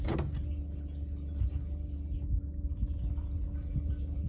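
Boat motor running steadily at trolling speed, a low rumble with a faint hum, and water lapping against the hull. A brief sharp noise comes just after the start.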